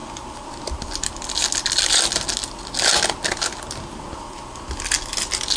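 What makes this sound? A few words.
card wrappers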